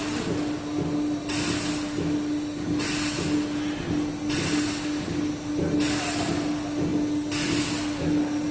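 The hydrostatic burst-test bench's machinery runs while it holds a pipe at about 105 MPa (15,000 PSI). There is a steady hum with a regular hiss about every one and a half seconds.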